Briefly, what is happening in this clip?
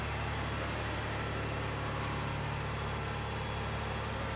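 Steady low machine drone, like a heavy engine idling.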